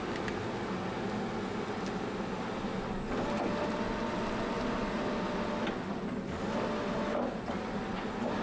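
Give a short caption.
Tigercat 620E grapple skidder's diesel engine working under heavy load as it pulls big logs.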